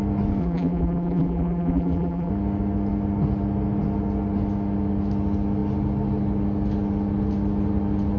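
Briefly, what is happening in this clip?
Diesel multiple unit's underfloor engine running steadily, heard from inside the carriage as a constant hum over a low rumble.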